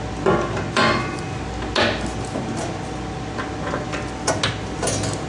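Metallic clicks and knocks from handling a circular chart recorder: three sharp clicks in the first two seconds, each with a short ring, then a scatter of lighter clicks and taps over a faint steady hum.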